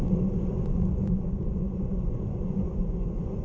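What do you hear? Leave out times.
Steady low rumble of wind buffeting the microphone of a camera on a moving bicycle at road speed, with a few faint clicks.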